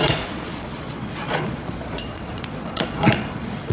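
Sharp metallic clicks and clinks as a bearing puller draws a preloaded bearing off a surface grinder spindle: a quick cluster of three at the start, then a few single clicks spread through the rest.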